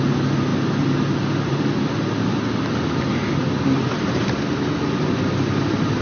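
Inside an MCI D4500CL coach under way: a steady engine drone and road noise, with a few faint ticks or rattles in the second half.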